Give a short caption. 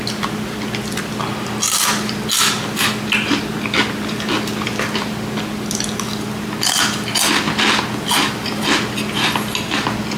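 Crunchy Flamin' Hot Cheetos being bitten and chewed close to the microphone: irregular clusters of sharp crunches with pauses between mouthfuls, over a low steady hum.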